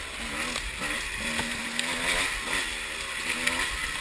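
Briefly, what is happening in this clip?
300cc two-stroke enduro motorcycle engine revving up and down again and again as the throttle is worked along a bumpy trail. A few sharp knocks from the bike hitting bumps stand out above it.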